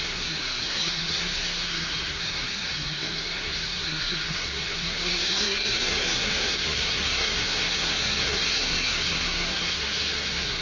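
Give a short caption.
Snowmobile engine running while riding, its pitch rising and falling with the throttle.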